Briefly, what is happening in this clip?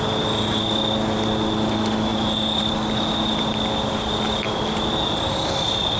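Crickets trilling steadily in one high continuous band, over a faint low steady hum, with a few faint scattered clicks and rustles.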